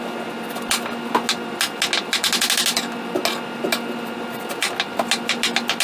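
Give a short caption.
Chef's knife chopping pineapple on a plastic cutting board.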